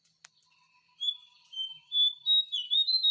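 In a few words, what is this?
songbird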